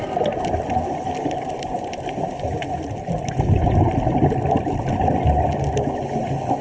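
Muffled underwater noise picked up through a camera's waterproof housing: a dull rushing murmur, with faint scattered clicks.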